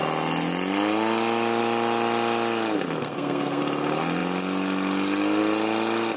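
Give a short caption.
Portable fire pump engine running at high revs while pumping water through the attack hoses.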